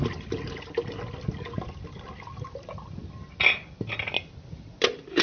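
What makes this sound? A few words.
water pouring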